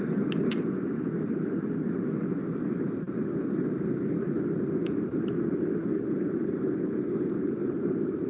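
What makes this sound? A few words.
background noise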